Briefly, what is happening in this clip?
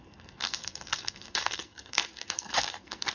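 Foil booster-pack wrapper of Pokémon trading cards being torn open and crinkled: a couple of light rustles.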